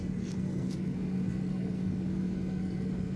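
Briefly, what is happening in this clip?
Boeing 737-800's CFM56-7B turbofan engines at takeoff thrust during the takeoff roll, heard inside the cabin: a loud, steady roar with a steady low hum running through it, and a few faint clicks.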